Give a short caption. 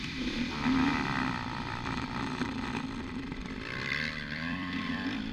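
Motocross bike engine heard from an onboard camera, revving up and down under throttle.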